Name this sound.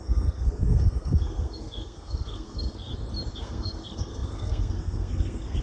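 bird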